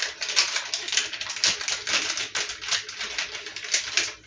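Fingers scraping and stirring runny poppy seed paste around a ceramic bowl, a quick, even run of scratchy strokes, about three or four a second.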